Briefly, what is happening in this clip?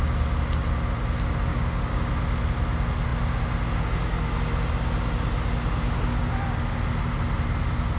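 Dump truck's diesel engine running steadily, heard from inside the cab.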